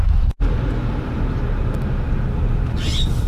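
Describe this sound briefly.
A car running, heard from inside the cabin as it sits at an intersection.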